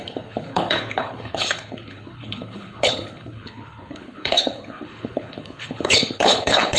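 Dishes knocking and clinking during a meal: scattered single knocks, then a dense run of clatter in the last couple of seconds.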